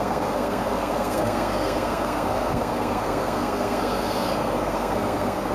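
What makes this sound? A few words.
electrical hum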